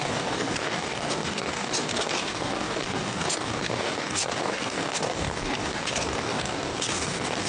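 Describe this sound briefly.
Heavy rain falling on a poncho shelter overhead: a dense, steady hiss thick with sharp drop hits.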